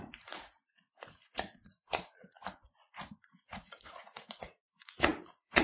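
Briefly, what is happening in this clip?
Hands squeezing and kneading clear slime packed with foam beads and Play-Doh: a quick, irregular run of squelches and clicks.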